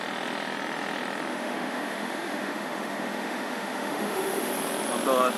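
Steady engine and road noise from a vehicle driving slowly along a city street, with traffic around it.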